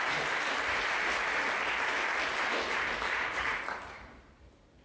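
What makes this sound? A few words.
crowd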